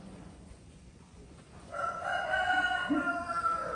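One long, pitched animal call starting about two seconds in, held nearly level for about two seconds and dropping slightly at the end.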